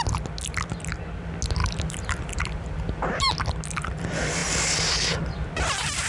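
Wet kissing and lip-smacking sounds made right on a microphone's mesh grille: a quick run of sharp little smacks, then a stretch of breathy hiss in the last two seconds, over a steady low rumble.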